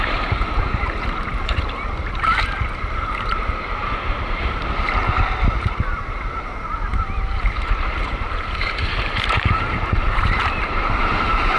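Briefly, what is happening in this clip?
Small sea waves sloshing and lapping against a camera held at the water's surface, with low wind buffeting on the microphone and occasional splashes.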